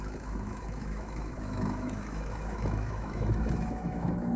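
A small boat's motor running steadily under way, a low even engine hum.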